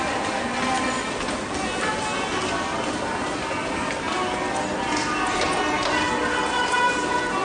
Levent metro station, a week of transit, monday morning - Levent metro station, a week of transit, wednesday afternoon
As sounds go by... will tomorrow be like today?